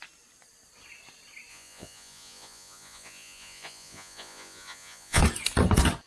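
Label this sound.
knocks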